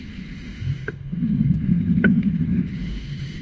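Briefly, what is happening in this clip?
Scuba diver breathing through a regulator underwater.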